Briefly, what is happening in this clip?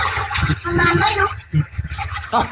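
Stream water splashing as a duck is grabbed and struggles in shallow water.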